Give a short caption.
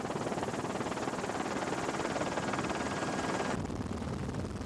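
Steady helicopter noise heard from aboard the aircraft.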